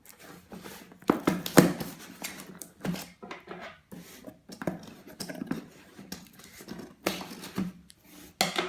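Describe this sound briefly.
Cardboard shipping box being cut open with scissors and unpacked by hand: irregular scraping, tearing and rustling of cardboard and packing tape, with knocks as the scissors and boxes are set down on a wooden tabletop.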